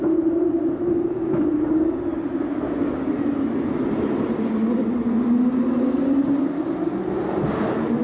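Engine running with a steady drone that slowly sinks in pitch and rises again, over a wash of background noise, with a few faint knocks.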